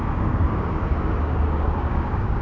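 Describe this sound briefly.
Steady jet-engine noise of airliners on the airfield: a continuous low rumble with a hiss over it.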